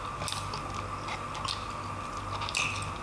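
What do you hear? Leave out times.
Close-miked mouth sounds of a person chewing and biting braised pork hock (humba) and noodles, with many small sharp clicks, over a steady low background hum.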